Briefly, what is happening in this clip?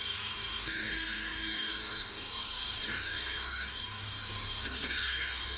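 Electric grinder running against metal with a steady high whine, grinding parts down to the same length.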